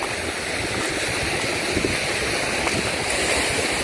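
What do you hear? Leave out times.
Wind buffeting the microphone, an uneven low rumble over a steady outdoor wash, with a few faint ticks.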